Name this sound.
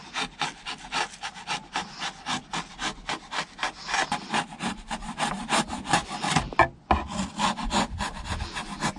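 wood chisel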